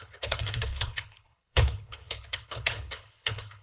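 Typing on a computer keyboard: quick runs of keystrokes with a short pause about one and a half seconds in.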